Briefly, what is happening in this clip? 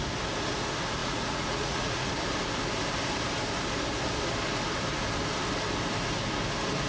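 Extreme eyewall winds of a Category 4 hurricane with driving rain, heard as a loud, steady rush of noise.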